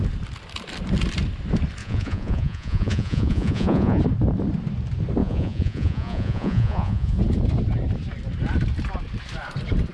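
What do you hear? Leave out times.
Strong wind buffeting the microphone in a steady low rumble on an open boat in rough water, with faint, indistinct voices in the background.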